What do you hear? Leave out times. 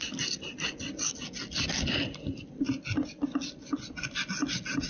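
Miniature kitchen utensils rasping and scraping, with light clicks and taps in between.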